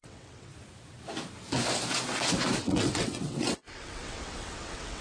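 A quick run of light knocks and taps, loudest from about two to nearly four seconds in, as a kitten scrambles and pounces on a wooden floor. It cuts off abruptly, and faint room noise follows.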